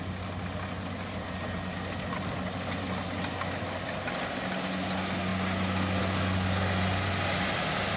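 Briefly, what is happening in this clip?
Kubota DC70 Plus rice combine harvester's diesel engine running steadily as it harvests.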